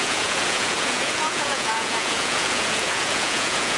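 Steady rushing splash of water from a plaza fountain. Faint voices come in briefly about halfway through.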